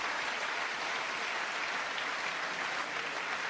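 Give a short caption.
Large hall audience applauding, a dense continuous clapping that slowly eases.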